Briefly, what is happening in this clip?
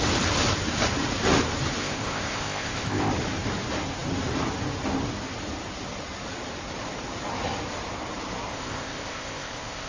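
Wesumat Soft Wash rollover car wash running: the rotating brush swishes over the car amid water spray and the machine's motors.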